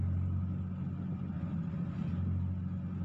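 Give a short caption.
Vehicle engine running steadily at road speed, a continuous low drone, while pulling a heavy load of roofing sheets and steel tubing.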